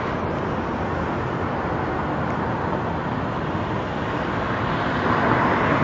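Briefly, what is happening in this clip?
Road traffic: a steady hiss of passing cars.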